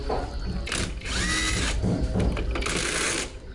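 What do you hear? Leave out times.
Cordless impact wrench running in short rattling bursts on a motorcycle's clutch centre nut.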